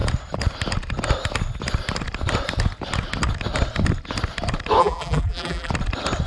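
A runner's footfalls as a steady stream of knocks, with his breathing coming through now and then, picked up by a microphone jostled along with him.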